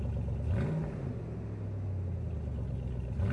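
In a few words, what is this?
car exhaust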